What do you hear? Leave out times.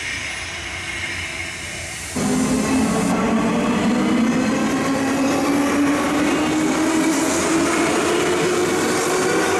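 JR West 201 series electric train on the rails.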